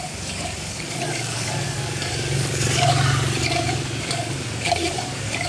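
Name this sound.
draining water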